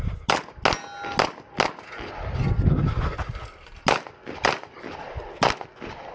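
Semi-automatic pistol fired in a quick string of about ten shots, roughly half a second apart, with a pause of about two seconds near the middle.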